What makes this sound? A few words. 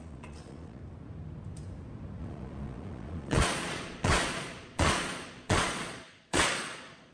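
revolver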